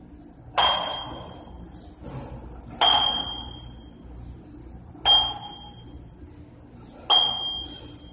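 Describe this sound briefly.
Plate-loaded dumbbells clinking with each rep of an overhead press.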